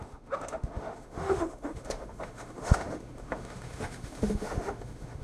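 Scattered small clicks and rustles of cables being handled and a plug being pushed into a socket on the back of a car radio head unit, with a sharper click about three seconds in.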